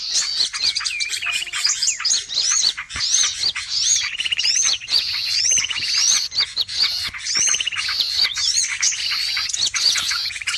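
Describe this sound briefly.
A dense, unbroken chorus of many small songbirds chirping and twittering at once, short high notes overlapping without pause. It is a bird-lure (pikat) recording of noisy small birds, the kind played to draw wild birds in.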